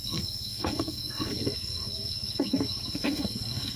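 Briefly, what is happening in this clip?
Crickets trilling steadily at a high pitch, with scattered light clicks and knocks over a low hum.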